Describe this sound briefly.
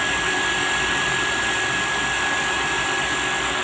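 Steady background hiss and hum with a faint constant high whine, no distinct events.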